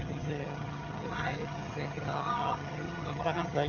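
Short bursts of a person's voice, three brief phrases, over a steady low hum.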